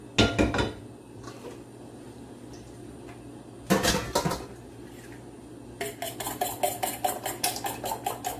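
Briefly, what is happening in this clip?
Eggs being beaten with a spoon in a small metal bowl.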